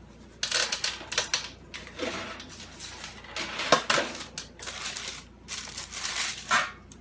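Baking paper crinkling and rustling in irregular bursts as a hot, softened lump of HDPE grocery-bag plastic is peeled out of it and handled with gloved hands, with one sharper clack about four seconds in.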